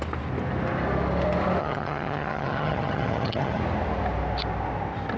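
A car passing by: a broad rushing noise that swells and fades over a few seconds. A few light clicks follow, then a burst of knocks and scrapes near the end as the blower motor is handled on a brick.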